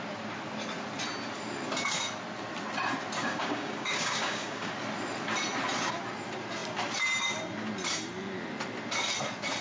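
A spatula scraping and tapping as butter is spread over split lobster halves on aluminium foil: irregular short scrapes and clinks about once a second over a steady background hum.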